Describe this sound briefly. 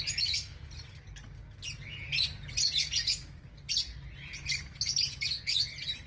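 A flock of lovebirds chirping and chattering, with short high-pitched calls coming in quick, overlapping clusters and brief lulls between them.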